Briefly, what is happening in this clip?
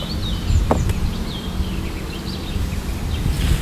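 Small birds chirping and singing on and off, over a low rumble of wind on the microphone.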